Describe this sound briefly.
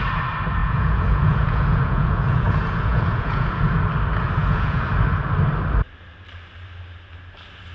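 Ice-rink game noise picked up by a helmet-mounted GoPro: a steady, loud rumble and hiss.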